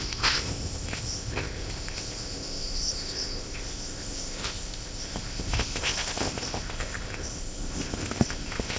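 Night insects chirring in a steady high tone, with a second insect calling in short pulses about once a second. Scattered footsteps and rustles on the forest floor, a few a little louder about four and a half and five and a half seconds in.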